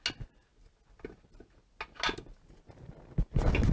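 Metal parts of a Saginaw manual transmission clicking and knocking as the case is slid down over the gear stack. There is a sharp click a little over two seconds in, and heavier knocking and rubbing near the end.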